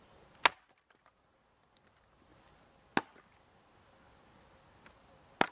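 Jersey-pattern axe chopping into wood: three sharp strikes about two and a half seconds apart, the first the loudest, then a couple of quicker, lighter knocks near the end.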